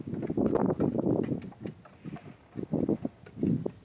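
Footsteps on the ground in irregular bursts, densest in the first second and a half, with two shorter bursts of steps near the end.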